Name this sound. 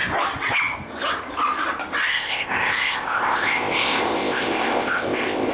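puppy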